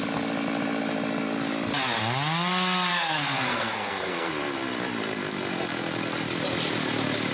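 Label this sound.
chainsaw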